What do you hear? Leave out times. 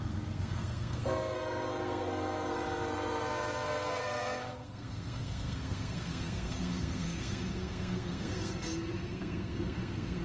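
BNSF diesel freight locomotive's horn sounding.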